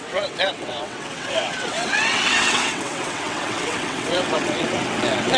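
Engines of a pack of sport modified dirt-track race cars running, growing louder near the end, with spectators talking nearby.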